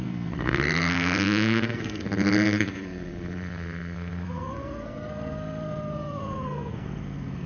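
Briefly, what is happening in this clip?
Motocross dirt bike engines revving over and over, their pitch climbing and dropping as the riders accelerate and back off around the jumps.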